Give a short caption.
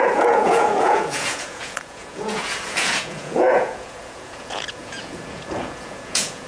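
Repeated short animal calls, some single and some in quick runs of several, each a brief pitched yelp.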